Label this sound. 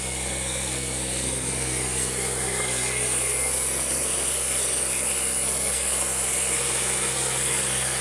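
ride-on mower engine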